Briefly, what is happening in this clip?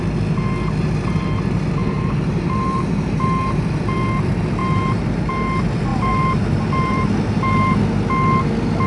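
Heavy truck engine running with its reversing alarm beeping: one high beep repeated at an even pace over a steady low rumble.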